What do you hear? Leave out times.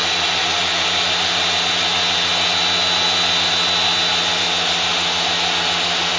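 Porter Cable 7424XP random-orbit (dual-action) polisher running steadily with a high whine from its 4.5 amp motor, the pad working polish across a painted car panel.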